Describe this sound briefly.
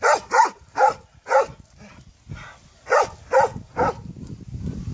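A dog barking in quick runs of two to six barks.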